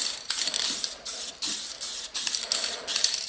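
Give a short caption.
Aerosol spray-paint can hissing in a steady stream as black paint is sprayed onto the steel smoker body, with many small clicks throughout.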